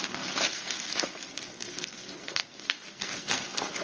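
Plastic bubble wrap crinkling and rustling as it is handled and pulled open, with many short sharp crackles.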